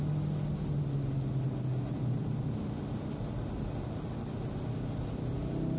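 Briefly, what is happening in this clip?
Cabin sound of a 2014 VW Golf VII R's turbocharged 2.0-litre four-cylinder engine pulling hard at speed on a wet track, over a steady hiss of tyres and water spray.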